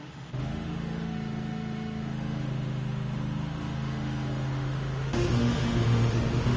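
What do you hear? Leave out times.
Toro TimeCutter SS5000 zero-turn riding mower running at full throttle while mowing tall grass with the blades engaged: a loud, steady engine note that shifts abruptly several times between a smoother and a louder, rougher sound.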